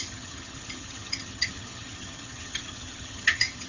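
Metal spoon stirring cornstarch into water in a small glass bowl, clinking lightly against the glass about six times at irregular moments.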